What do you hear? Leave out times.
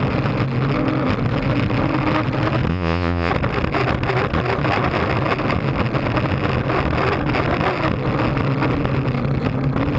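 Racing hydroplane's engine running hard at speed, heard from inside the enclosed cockpit over the rush of wind and water on the hull. The drone holds steady.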